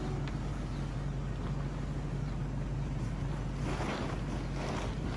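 Yellow truck-tent fabric swishing and flapping as it is shaken out and folded, with three loud swishes about four seconds in, about five seconds in and at the end, over steady background noise.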